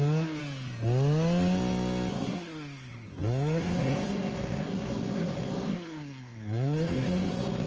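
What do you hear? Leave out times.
Mitsubishi TL261 26cc two-stroke brush cutter engine revved repeatedly in a test run just after starting.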